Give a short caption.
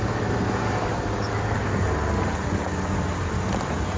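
Off-road 4x4 engine running steadily while the vehicle drives a rough track.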